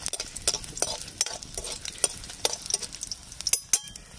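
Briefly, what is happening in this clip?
Garlic frying in hot oil in a kadhai, sizzling with a steady spatter of crackles while being stirred, with a clink of utensil on pan.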